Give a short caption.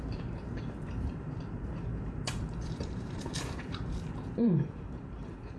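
Close-up wet eating sounds of corn on the cob being bitten and chewed: scattered small smacks and clicks.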